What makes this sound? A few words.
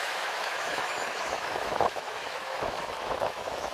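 power tools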